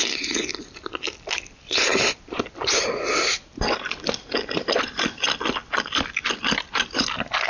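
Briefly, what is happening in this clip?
Close-miked chewing of soft, broth-soaked spicy fish cake: a steady run of short, wet mouth clicks.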